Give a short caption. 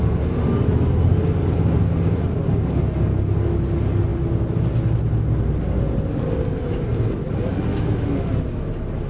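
Volvo B7RLE bus's six-cylinder diesel heard from inside the saloon.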